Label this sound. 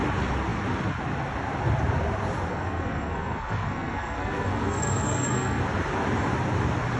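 garbage truck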